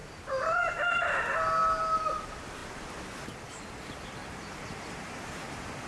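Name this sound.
rooster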